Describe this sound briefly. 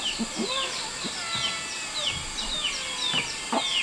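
Farmyard ambience.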